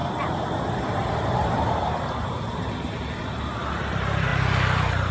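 Road traffic: a motor vehicle passes, its sound swelling to a peak about five seconds in and then fading, over a steady traffic hum with a smaller swell earlier on.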